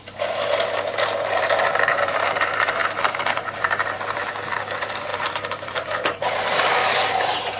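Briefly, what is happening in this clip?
Small battery-powered toy truck's motor and gears whirring steadily as the truck rolls across a tile floor, cutting out briefly several times.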